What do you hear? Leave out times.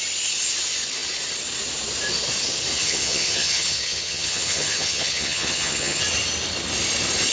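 Covered hopper cars of a freight train rolling past close by: a steady rumble of steel wheels on rail with high-pitched wheel squeal over it.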